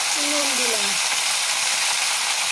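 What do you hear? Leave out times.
Cauliflower florets sizzling steadily in hot oil in a metal pan.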